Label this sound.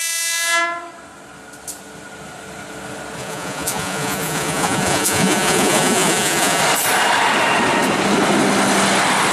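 train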